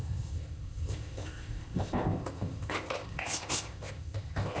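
A few short scratchy taps and brushing rustles from painting at a table, most of them bunched about two to four seconds in, over a low steady hum.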